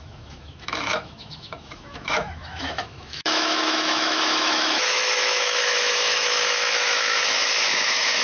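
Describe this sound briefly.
Electric jigsaw cutting a wooden plank.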